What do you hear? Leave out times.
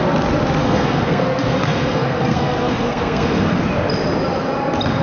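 Basketballs bouncing on a gym floor and hitting the backboard and rim, irregular thuds echoing in a large hall over a busy background of children's voices.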